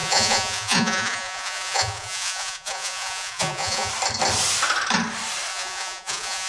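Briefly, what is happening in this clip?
Extended-technique scraping and rubbing on a prepared viola and prepared timpani.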